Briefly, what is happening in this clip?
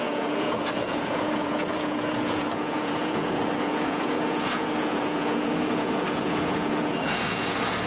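CCC Pak-Mor rear-loading garbage truck running its hydraulics: the cart tipper emptying a cart and the packer blade cycling, a steady whine over the engine with several metal clanks.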